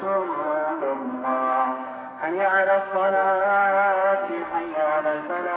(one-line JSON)
{"title": "Unnamed Road، Bahreïn - Almahadeer city, Al Dur, Bahreïn", "date": "2021-05-28 18:34:00", "description": "Almahadeer city, Al Dur, Bahreïn\nMosquée - Appel à la prière de 18h34", "latitude": "25.98", "longitude": "50.61", "altitude": "18", "timezone": "Asia/Bahrain"}